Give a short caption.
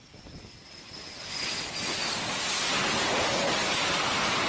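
Fighter jet's engines passing close along a carrier flight deck: a high turbine whine sinking slowly in pitch.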